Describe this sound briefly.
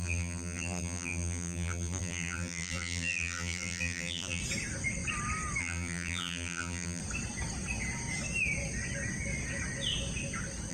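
Many birds chirping and calling in a continuous chorus of short notes and occasional down-slurred whistles, over a steady high-pitched insect drone and a low background rumble.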